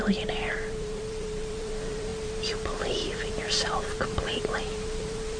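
Whispered affirmations in two phrases, one at the start and one from about two and a half to four and a half seconds in, over a steady bed of brown noise and a steady 432 Hz tone.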